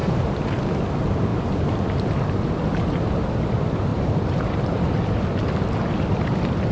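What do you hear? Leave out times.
Floodwater rushing over a river weir and churning below it: a steady roar of water.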